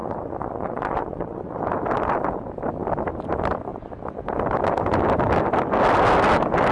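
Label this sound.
wind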